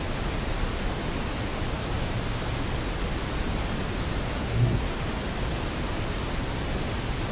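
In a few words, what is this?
recording noise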